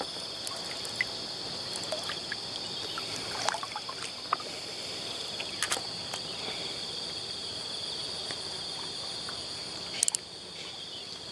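A steady, high-pitched insect chorus, with scattered small clicks and a short cluster of them about ten seconds in.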